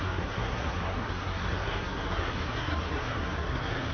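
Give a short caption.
Sport motorcycle cruising at steady highway speed, heard from the rider's position: a steady engine drone under heavy wind rush on the microphone. The engine note shifts slightly late on.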